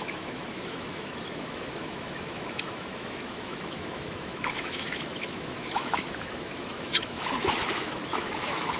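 A steady rushing hiss, with scattered light splashes and rustles as hands pull wet mud and dry grass out of a flooded rice-field ditch, more frequent in the second half.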